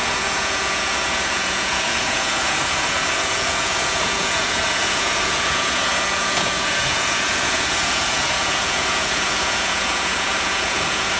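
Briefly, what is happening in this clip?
Roomba robot vacuum running, heard from a phone riding on top of it: a steady whirring hum of its motor and brushes with several steady tones.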